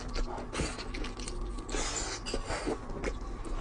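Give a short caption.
Close-miked eating of a whole shrimp in chili-oil sauce: biting and chewing.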